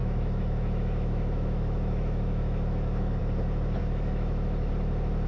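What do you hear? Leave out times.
John Deere 1025R compact tractor's three-cylinder diesel engine running at a steady speed, with no revving.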